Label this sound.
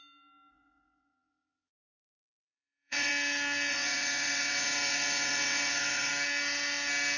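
alarm bell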